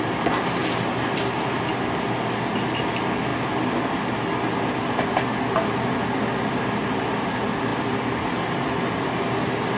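Steady loud mechanical drone with a low hum, unchanging throughout, with a few faint clicks of utensils against plates.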